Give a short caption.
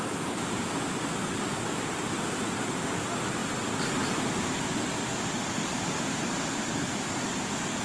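Fast floodwater rushing and churning as it pours from a canal across a road, a steady unbroken torrent with no let-up.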